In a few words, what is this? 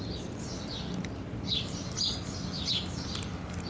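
bird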